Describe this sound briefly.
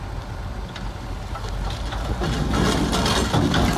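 Komatsu D65E bulldozer's diesel engine running steadily under work.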